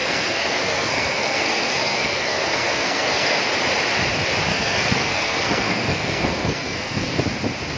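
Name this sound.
rain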